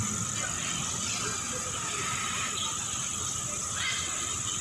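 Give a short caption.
A steady, high-pitched chorus of calling animals, with a fainter low hum beneath and a couple of faint clicks.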